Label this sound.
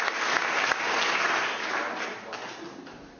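applause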